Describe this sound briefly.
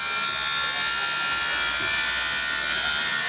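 Angle grinder cutting steel channel, a steady loud grinding with a constant high whine; the cut throws heavy sparks and makes the metal very hot.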